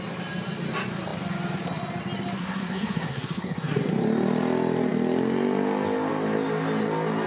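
An engine running steadily, then revving up, rising in pitch and getting louder about four seconds in.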